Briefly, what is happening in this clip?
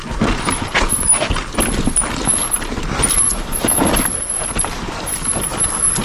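Mountain bike riding down a rough dirt trail: the tyres rumble and the bike rattles and knocks irregularly over bumps. A thin high-pitched buzz comes and goes.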